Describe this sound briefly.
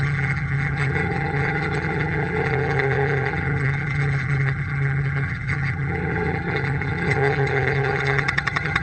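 Polaris RZR side-by-side's engine heard from on board while driving.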